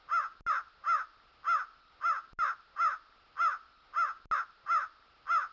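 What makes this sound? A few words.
partridge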